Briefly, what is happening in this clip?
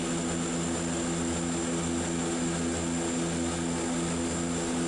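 A De Havilland Canada DHC-6-300 Twin Otter's two PT6A turboprop engines and propellers heard from inside the cockpit on approach: a steady, loud propeller drone with a high, constant turbine whine above it.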